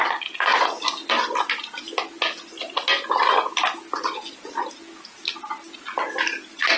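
Wooden spoon stirring thick, creamy chicken pot pie filling in an enamelled pot: wet squelching with irregular small knocks and scrapes of the spoon against the pot.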